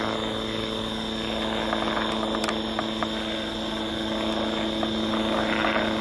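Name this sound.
helicopter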